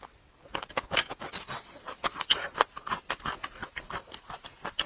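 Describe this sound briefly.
Close-miked eating: biting and chewing roasted marrow bones and the meat on them, dense with short crunchy clicks and crackles that come in louder clusters. At times a small utensil scrapes marrow out of a bone.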